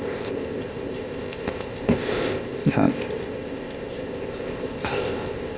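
Two small clicks about a second apart, as multimeter test probes and clip leads are handled against a voltage-reference circuit board's terminals, over a faint steady hum.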